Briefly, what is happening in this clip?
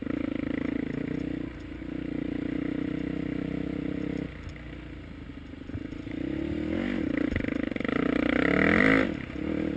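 Dirt bike engine under way on a trail, rising and falling in pitch as the throttle is opened and closed.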